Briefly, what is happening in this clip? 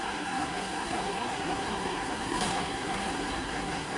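Isuzu heavy truck's diesel engine running steadily with a held whine.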